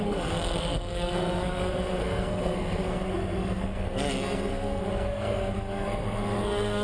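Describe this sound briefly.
Spec Miata race car's four-cylinder engine heard from inside the cockpit under hard acceleration. Its pitch climbs through each gear and drops at each upshift.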